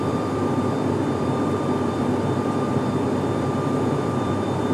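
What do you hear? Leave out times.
Twin turboprop airliner in flight, heard from inside the cabin: a steady, loud drone of engines, propellers and airflow, with a thin steady whine above it.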